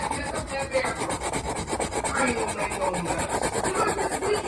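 Continuous close rubbing and scraping on a foam poster board.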